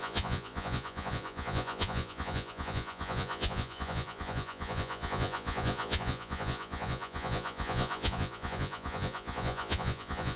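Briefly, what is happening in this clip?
International Type M 3 HP hit-and-miss engine running steadily, a rhythmic clatter of strokes with louder firing beats at uneven intervals. It is running with its crankcase breather stuck.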